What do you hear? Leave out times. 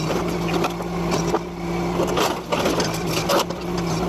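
Mini excavator engine running.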